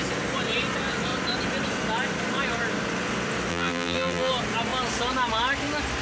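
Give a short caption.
Steady drone of a Jacto K3000 coffee harvester's Yanmar engine running under harvesting load, heard from inside the cab, with a man's voice talking over it.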